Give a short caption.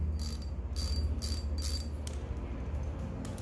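Used Daiwa spinning fishing reel being cranked by hand, its gears and rotor giving light repeated ticking over a steady low hum.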